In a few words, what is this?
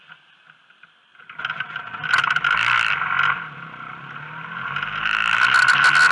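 scooter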